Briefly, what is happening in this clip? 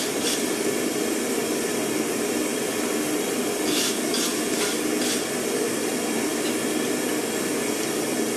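Hand hammer striking a red-hot steel axe head on an anvil, over a steady low rush.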